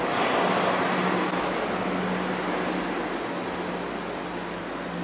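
City street traffic noise, with a passing vehicle swelling about half a second in and slowly fading, over a steady low hum.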